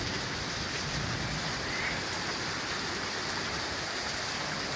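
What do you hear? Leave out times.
Heavy rain pouring steadily onto a street in a thunderstorm.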